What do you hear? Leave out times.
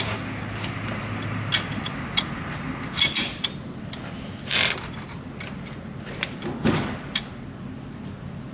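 Irregular metallic clicks, clinks and light knocks as brake pads and their retaining pin are worked into a Hellcat's red brake caliper.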